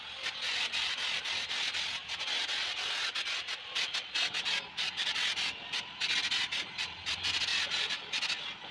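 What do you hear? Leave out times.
Compressed-air hopper spray gun hissing as it sprays a thick cement-and-Plexibond texture coat.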